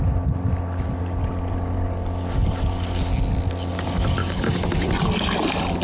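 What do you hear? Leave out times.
Bow-mounted electric trolling motor humming steadily.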